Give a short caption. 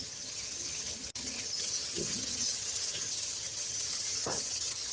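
Meat skewers sizzling over a charcoal grill.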